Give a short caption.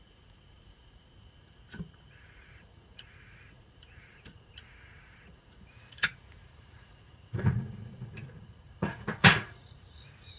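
Steady high-pitched chirring of evening insects, over which a tobacco pipe is relit: a few sharp lighter clicks.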